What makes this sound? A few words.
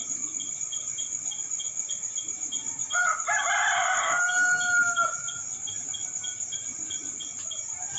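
rooster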